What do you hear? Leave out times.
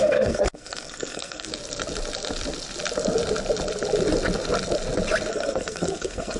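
Underwater sound at a reef, recorded with the camera submerged: a steady fine crackle throughout, with bubbling and gurgling water in several bursts.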